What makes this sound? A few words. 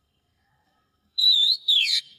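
magpie-robin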